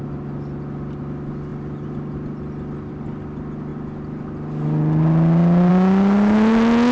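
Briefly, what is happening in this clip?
Nissan RB25DET Neo turbocharged straight-six heard at the exhaust of an R31 Skyline.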